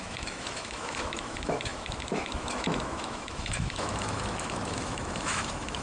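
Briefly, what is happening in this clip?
Irregular light clicks and knocks over a steady background hiss.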